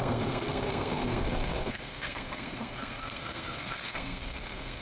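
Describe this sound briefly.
Seasoned chicken drumsticks sizzling on the hot cast-iron grate of a charcoal kamado grill, a steady high hiss that starts as the meat goes down. Occasional light clicks and knocks.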